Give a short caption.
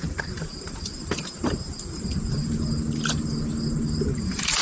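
Scattered knocks and clicks on a bass boat's deck while the angler works a lure.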